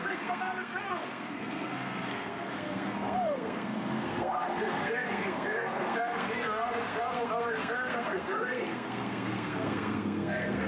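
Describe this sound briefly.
Hobby stock race cars' engines running steadily as the field races around a dirt oval.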